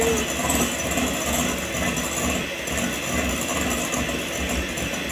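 Electric hand mixer running steadily, its beaters whisking egg whites and sugar into meringue in a bowl.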